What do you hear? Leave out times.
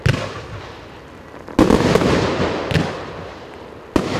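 A 90-shot consumer firework cake firing.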